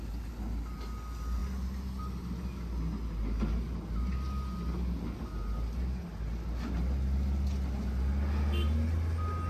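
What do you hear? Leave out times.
Heavy diesel truck engine running, its pitch rising and falling, while a reversing alarm beeps in short runs several times.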